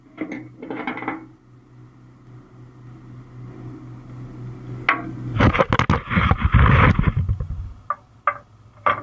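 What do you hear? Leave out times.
Ratchet load binder being cranked tight on a tie-down chain: a long run of irregular ratchet clicks with chain links rattling, over a steady low hum.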